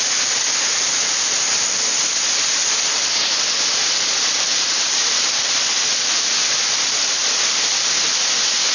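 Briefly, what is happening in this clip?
Very heavy rain pouring steadily onto a street, a dense, even hiss with no let-up.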